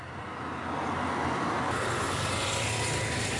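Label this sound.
vehicle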